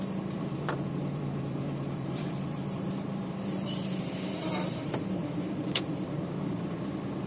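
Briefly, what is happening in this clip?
Heavy vehicle's engine idling and creeping in stop-and-go traffic, heard from inside the cab: a steady low hum with scattered sharp clicks.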